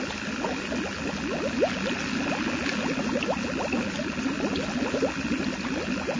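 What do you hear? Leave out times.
Stream of water pouring from a small spout into a little concrete tank, splashing and gurgling steadily as the tank fills, over the steady high whine of the small DC motor driving the homemade pump.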